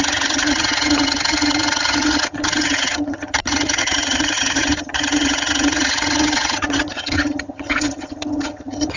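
Sewing machine stitching a seam in several runs, with short pauses about two and a half, three and a half and five seconds in. It stops about seven seconds in, and quieter handling sounds follow.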